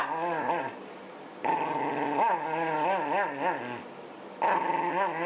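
Shiba Inu growling in protest at being brushed, in three long bouts with a wavering pitch, with short breaks about a second in and again around four seconds.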